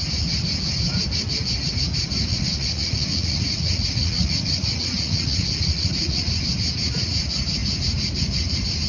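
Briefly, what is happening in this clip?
A steady, dense chorus of insects: a high, continuous buzz that holds without a break. Underneath it is a low rumble of wind on the microphone.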